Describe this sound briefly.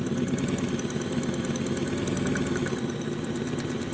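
Electric drill running steadily as a twist bit bores into a Sta-Lok rigging terminal clamped in a vise. The relief holes release the pressure on the jammed wedge former inside, so that it can be knocked out.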